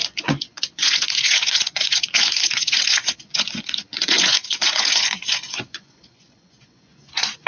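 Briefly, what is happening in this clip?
Trading-card packaging handled by gloved hands: a run of light clicks and taps.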